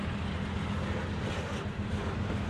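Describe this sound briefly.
Freight cars of a mixed train rolling past close by: a steady rumble and rattle of steel wheels on the rails, with a few sharp clicks. The passing cars are boxcars, lumber-loaded centerbeam flatcars and covered hoppers.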